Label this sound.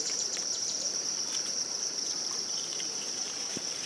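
insects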